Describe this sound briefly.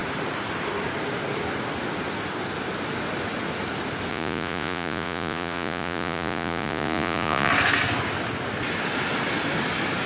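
Steady rush of churning floodwater pouring through a river barrage.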